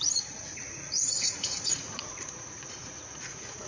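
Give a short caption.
Forest ambience: a steady high insect drone throughout.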